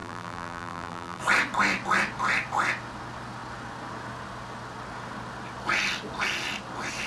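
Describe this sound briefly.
A person's voice making quacking, duck-like noises in four bursts of quick repeated calls. The third burst is a run of about six distinct quacks.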